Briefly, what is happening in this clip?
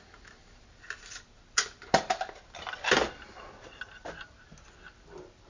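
Drill bit being changed in a milling machine's drill chuck.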